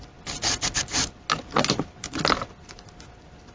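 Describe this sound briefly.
Irregular clicks, taps and scrapes of hand tools and the plastic and metal parts of a Stihl 029 chainsaw being taken apart at the air filter and carburetor.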